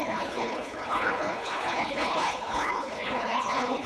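Children's voices and chatter, several talking at once in a classroom.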